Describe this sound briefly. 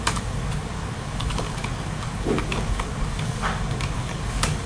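Computer keyboard typing: irregular, scattered keystroke clicks as a shell command is entered.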